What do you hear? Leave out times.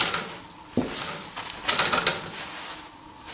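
Toilet paper rustling in quick, irregular bursts as a cat pulls it down off the roll and paws at the loose pile.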